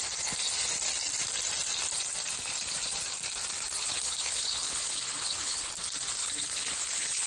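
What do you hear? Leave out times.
A5 Wagyu ribeye steak frying on a flat-top griddle, a steady sizzle with many small crackles.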